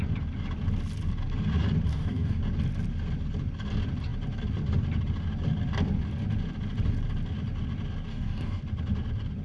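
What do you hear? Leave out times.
Truck driving on a snowy road, heard from a camera mounted on its hood: a steady low rumble of engine and wind noise, with a few faint clicks.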